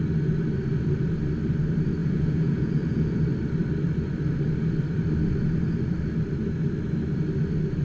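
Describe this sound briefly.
Steady low rumble of airflow around the cockpit of an HK-36 Dimona motor glider gliding with its engine shut down and propeller stopped.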